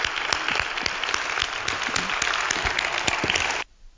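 Audience applause in a theatre: a wash of clapping with distinct individual hand claps standing out, cutting off abruptly near the end.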